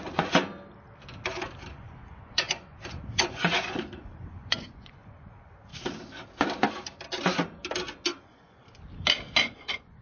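Irregular sharp metal clanks and rattles as steaks are laid on a gas broiler's steel cooking grate and the grate is handled, over a steady low rumble.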